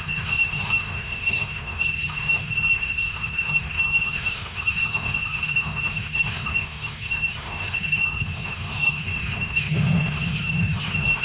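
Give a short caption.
Steady, unbroken shrill ringing of an insect chorus, several high tones holding level throughout, over a faint low rumble.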